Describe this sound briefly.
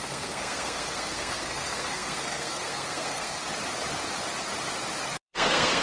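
Steady rush of the Fairy Glen Falls, a woodland waterfall pouring into a rocky pool.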